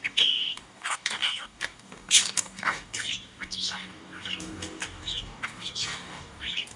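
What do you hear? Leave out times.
Budgerigar chattering in a quick, busy string of short chirps, squawks and clicks.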